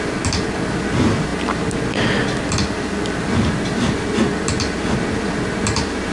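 Computer mouse clicking, about nine scattered clicks, over a steady low hum from the recording.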